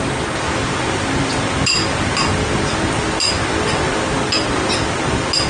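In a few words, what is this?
utensil on bowl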